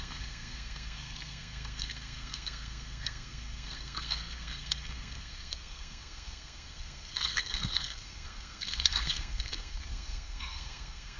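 Rainbow trout splashing at the surface beside an inflatable boat as it is reeled in, in two bouts of splashing in the later half. A steady low hum runs through the first half and stops about five seconds in.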